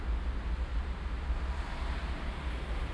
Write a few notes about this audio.
traditionelles glockenspiel und verkehrsgeräusche am 4711 gebäude, früher nachmittag, soundmap köln/ nrw, project: social ambiences/ listen to the people - in & outdoor nearfield recordings